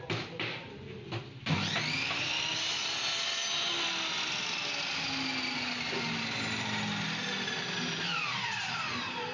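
A few knocks, then an electric power tool's motor starts with a rising whine about one and a half seconds in, runs steadily, and winds down with a falling whine near the end.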